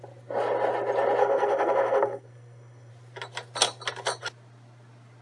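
Electric pipette controller on a serological pipette, its motor buzzing briefly, then a louder, noisier whir for about two seconds as it moves liquid in a glass media bottle. About three and a half seconds in come a few quick clinks of glass bottles being handled, over a steady low hum.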